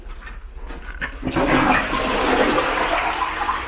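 Toilet flushing: a rush of water that starts about one and a half seconds in, swells quickly, then slowly dies away.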